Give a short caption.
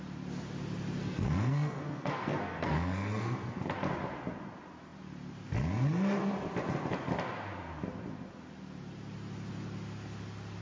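BMW M140i's 3.0-litre turbo straight-six revved over and over in quick blips through an Akrapovič exhaust with the gasoline particulate filter removed and the original catalytic converter kept.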